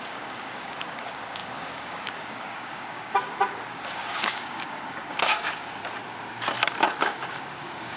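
Steady street traffic noise, with a short double toot of a car horn about three seconds in, followed by several louder sharp noises in the second half.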